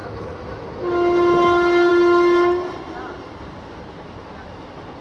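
Train horn sounding one steady blast of about two seconds, starting about half a second in, over the train's continuous running noise.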